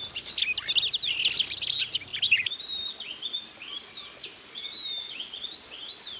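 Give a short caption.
Oriental magpie-robins singing.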